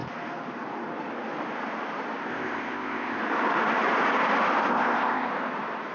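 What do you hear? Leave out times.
Steady street ambience with a car passing by.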